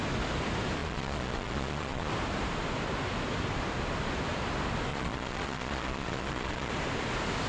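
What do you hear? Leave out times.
Heavy ocean surf breaking among rocks and sea stacks: a steady, even roar of whitewater with no single crash standing out.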